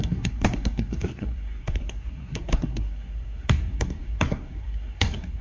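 Typing on a computer keyboard: a run of quick, irregularly spaced keystrokes, thinning out toward the end.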